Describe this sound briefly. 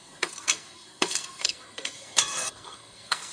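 A chef's knife scraping and tapping chopped green onion off a glass cutting board into a saucepan, with several sharp clinks and scrapes.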